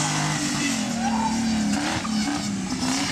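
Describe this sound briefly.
Off-road competition car's engine revving as it drives the course, its pitch rising and falling again and again with the throttle.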